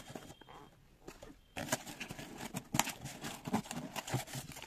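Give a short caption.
A cardboard shipping box being opened by hand: irregular rustling, crinkling and tearing of cardboard and crumpled packing paper as a product box is dug out.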